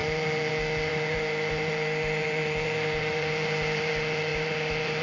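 Makita XGT HP001G 40 V cordless hammer drill/driver in hammer mode drilling into concrete with a 12 mm masonry bit. The motor and hammer action make a loud, steady buzzing whine at a constant speed, with no change in pitch.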